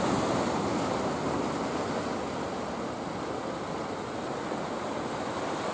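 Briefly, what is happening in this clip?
Ocean surf breaking and washing onto the shore.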